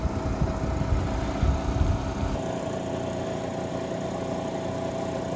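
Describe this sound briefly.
Electro-Arges RT1 2000 W electric fan heater running.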